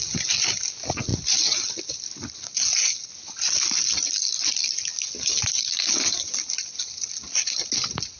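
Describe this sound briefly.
Irregular crunching and rustling of footsteps through dry leaves and brush.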